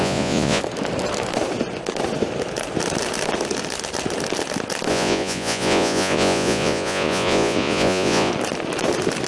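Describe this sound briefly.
A 146-shot Hestia Royal Time firework cake (20/30 mm tubes) firing in rapid, continuous succession: a dense stream of sharp launch shots and bursts.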